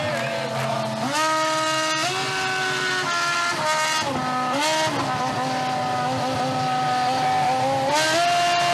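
Toyota Formula One car's engine running with steady revs that step up and down a few times. The revs rise about a second in, dip and climb again midway, and rise once more near the end.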